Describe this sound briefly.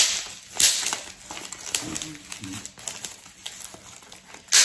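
Bubble wrap being pulled apart and unwrapped by hand: irregular sharp snaps, about a dozen, with soft crinkling between them.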